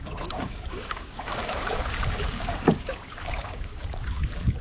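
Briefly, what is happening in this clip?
Sea water lapping and trickling against a plastic sit-on-top fishing kayak.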